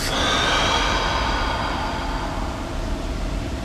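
A man breathing out slowly through his mouth: one long, deep exhale that fades away over about two and a half seconds.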